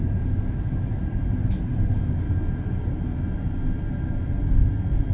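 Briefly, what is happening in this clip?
Alstom Citadis tram running, heard from the driver's cab.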